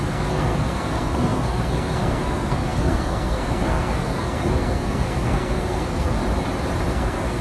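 Steady low rumble of a running escalator and the metro station around it, with a faint hum and no distinct knocks or voices.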